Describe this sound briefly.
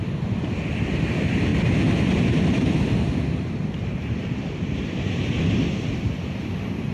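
Sampled recordings of ocean waves crashing, layered into a continuous wash of surf with several overlapping swells.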